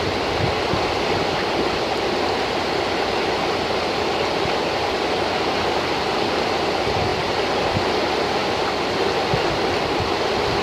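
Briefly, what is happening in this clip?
Shallow river rapids rushing steadily over rocks, an even, unbroken wash of water.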